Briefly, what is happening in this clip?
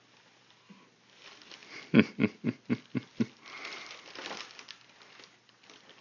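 Tissue paper crinkling and rustling.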